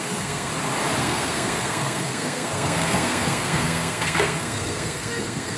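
Air rowing machine's flywheel fan whirring as it is pulled through stroke after stroke, a steady rushing noise.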